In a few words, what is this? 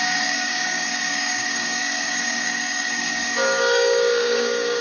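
router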